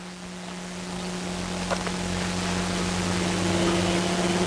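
Room tone: a steady hiss with a low hum, growing gradually louder, and one faint tick about two seconds in.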